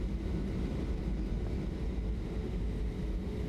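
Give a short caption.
Cabin noise of a Boeing 737-300 rolling on the ground after landing: a loud, steady rumble from its CFM56-3 engines and the wheels.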